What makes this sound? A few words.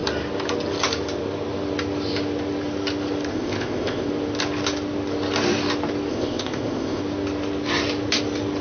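printer parts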